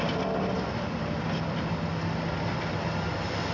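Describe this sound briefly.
Hitachi demolition excavator's six-cylinder Isuzu diesel engine running steadily as the long demolition arm works a sorting grapple.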